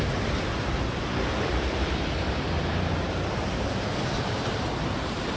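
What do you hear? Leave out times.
Road traffic on a wet city street: a steady hiss of tyres and engines.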